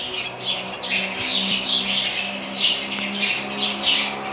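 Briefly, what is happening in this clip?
Small birds chirping busily.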